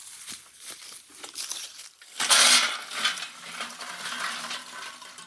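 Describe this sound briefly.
Lump charcoal tipped from a bucket into a metal firepot.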